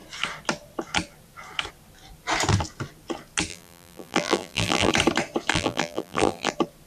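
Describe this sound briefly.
Compact 60% mechanical keyboard being typed on in irregular bursts of keystrokes with short pauses between them, each keypress a smooth, deep 'thock'.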